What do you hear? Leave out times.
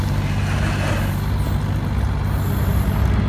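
Hitachi mini excavator's diesel engine running steadily with an even low hum while the arm and bucket are worked.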